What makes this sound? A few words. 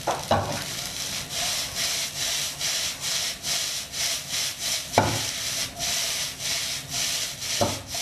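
stir-frying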